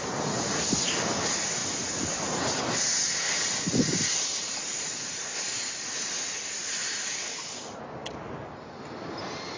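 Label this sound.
wind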